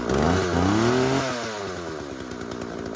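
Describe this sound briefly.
Two-stroke chainsaw primed with petrol and pull-started: several short pulls on the cord.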